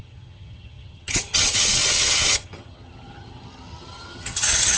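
MIG welder laying two short tack welds on a steel bracket, each a loud burst of steady hissing about a second long. The first comes about a second in and the second near the end.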